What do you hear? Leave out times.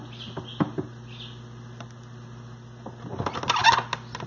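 Newly hatched guinea fowl keets peeping in short, high chirps.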